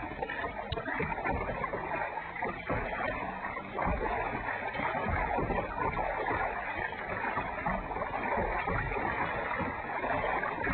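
Kayak paddle strokes: the blades dipping into the water with irregular splashes and drips over a steady low rush.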